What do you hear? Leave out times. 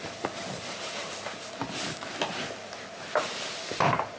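Handling a creased white cotton shirt: fabric rustling and swishing, with scattered light knocks and clicks, over a faint steady hum.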